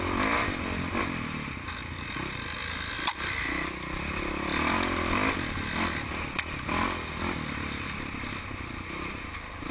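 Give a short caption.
Dirt bike engine running while riding a rough dirt trail, its pitch rising and falling with the throttle, under the rattle and clatter of the bike over the bumps. Several sharp knocks come through.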